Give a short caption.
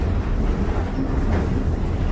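Passenger train hauled by steam locomotive No. 2023 running along the track, heard from on board: a steady, loud low rumble of wheels on rails with rattling.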